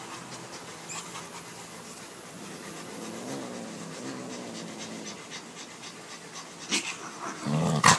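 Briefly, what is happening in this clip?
Rottweiler puppy panting softly as it play-wrestles a kitten.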